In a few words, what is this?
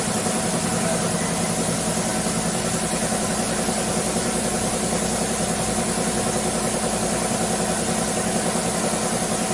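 hum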